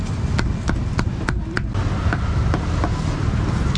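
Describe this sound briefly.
Meat cleaver chopping cooked pork on a thick round wooden chopping block.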